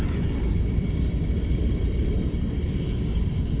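Steady low rumble of a car heard from inside the cabin: engine and road noise of a Nissan car.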